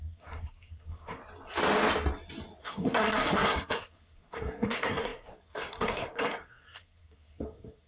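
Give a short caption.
Plastic miniature figures and their packaging being handled, rustling and clattering in short, irregular bursts.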